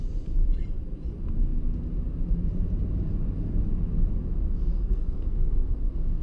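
Car driving slowly, a steady low rumble of engine and tyres on the road heard from inside the cabin.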